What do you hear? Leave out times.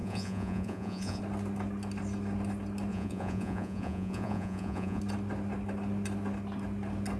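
Midea front-loading washing machine in its wash cycle: the drum motor runs with a steady hum while the laundry tumbles, with small knocks and clicks.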